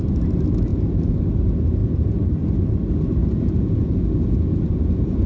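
Steady low rumble of a Boeing 737-700's CFM56-7B jet engines and rushing air, heard inside the cabin as the airliner climbs after takeoff.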